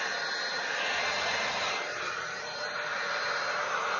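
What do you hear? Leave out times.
Handheld hair dryer running steadily: a continuous rush of air with a thin steady whine, swelling and easing a little as it is swept along. It is blowing wet acrylic paint out across a canvas in a Dutch pour.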